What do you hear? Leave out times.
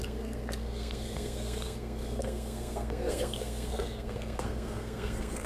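Close-up chewing and biting of a crisp, toasted Oaxaca-cheese taco shell filled with steak and guacamole, with scattered short crunches. A steady low hum runs underneath.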